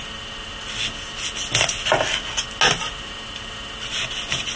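Chef's knife slicing a lemon on a wooden cutting board: a few short knocks of the blade through the fruit onto the board, the loudest a little before the middle, and another near the end.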